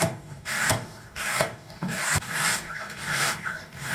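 A 240 grit sandpaper sharpening stone on a guided knife-sharpening jig rasping back and forth across a clamped knife edge, about six short scraping strokes, with a few light clicks between some of them.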